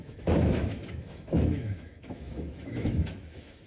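Heavy wooden furniture thudding and knocking as it is shifted and set down: two loud thuds about half a second and one and a half seconds in, then lighter knocks.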